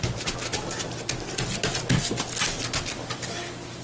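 Seasoning shaker shaken over a raw brisket: a quick, irregular run of sharp clicks and rattles that stops about three and a half seconds in.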